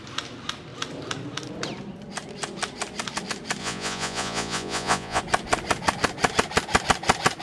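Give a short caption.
Airsoft rifles firing: scattered single shots.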